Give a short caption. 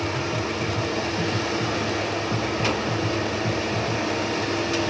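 Komatsu PC200 hydraulic excavator's diesel engine running steadily under digging load, with a constant whine held over the drone.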